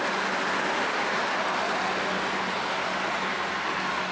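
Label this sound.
road traffic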